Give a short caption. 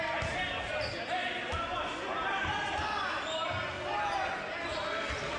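Rubber dodgeballs thudding and bouncing on a gymnasium floor, a dozen or so irregular hits, under a steady layer of many players' voices echoing in the hall.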